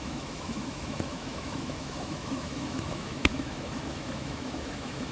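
Small mountain waterfall splashing over rocks, cutting off abruptly a third of half a second in to a quieter, steady rush of shallow stream water. A single sharp click sounds about three and a half seconds in.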